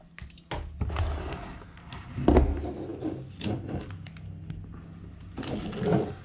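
Handling noise as a carbon-fibre racing-drone frame is lifted out of its packaging and set down on a wooden desk: scattered light knocks and rustles, with one dull thump about two and a half seconds in.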